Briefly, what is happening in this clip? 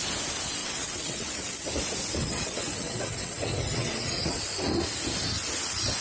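Narrow-gauge steam locomotives passing close at walking pace, steam hissing loudly throughout.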